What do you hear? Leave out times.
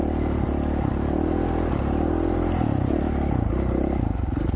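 KTM 450 XC-F dirt bike's single-cylinder four-stroke engine running steadily under load on single track, its revs rising and falling with the throttle.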